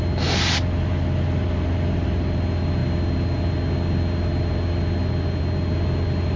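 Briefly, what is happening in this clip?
Light aircraft's piston engine and propeller droning steadily in level cruise, heard from inside the cockpit.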